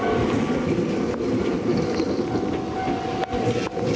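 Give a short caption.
Chichibu Railway electric train running along the track, with a dense rumble and a few sharp clicks of wheels over rail joints.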